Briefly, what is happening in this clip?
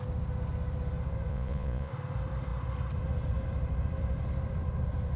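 Low, steady rumble of a moving vehicle, with a faint held tone above it.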